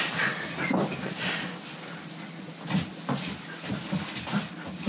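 Pet dog sounds during an excited game of fetch: a short sharp sound about a second in, then a string of short, irregular sounds over the last two seconds.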